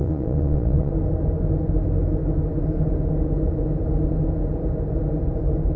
water pipe inside old swimming pool, wind (outside) SW 19 km/h
Cerro Sombrero was founded in 1958 as a residential and services centre for the national Petroleum Company (ENAP) in Tierra del Fuego.